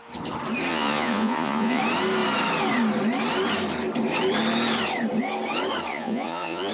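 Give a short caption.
A drifting car's engine revving hard.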